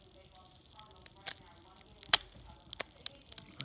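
A foil trading-card pack being handled and pulled at to open it: scattered short, sharp crinkles and crackles of the foil wrapper, about six of them, the loudest a little after two seconds.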